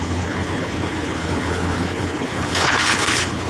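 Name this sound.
book page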